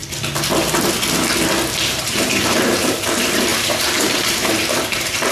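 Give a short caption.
Water poured steadily from a plastic bucket into a glass, overflowing and splashing onto the floor.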